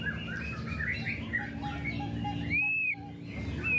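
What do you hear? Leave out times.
White-rumped shama singing: dense runs of rapid sweeping whistled notes mixed with harsh squawking chatter (the 'kretekan'), in loud bursts with short pauses between them.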